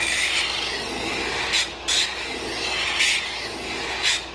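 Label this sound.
cut-off saw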